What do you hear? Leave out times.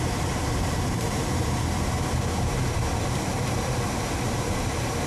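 Steady interior noise of a car driving slowly: a low engine and road rumble under an even hiss, with no sudden sounds.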